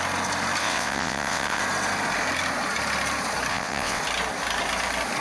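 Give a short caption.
Yanmar YM3000 tractor's three-cylinder Yanmar 3T84 diesel running under load while towing a mini round baler through straw. The baler's mechanism adds a steady clatter.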